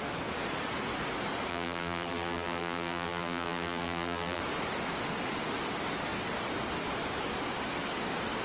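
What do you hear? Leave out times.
Small spring-fed waterfall pouring down a rock ledge.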